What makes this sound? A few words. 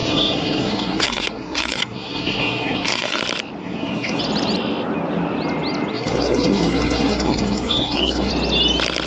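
camera shutter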